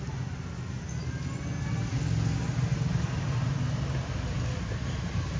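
Low, steady rumble of road traffic, swelling a little about one and a half seconds in.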